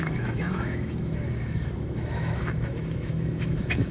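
A steady low hum, with faint rustling and a few light clicks.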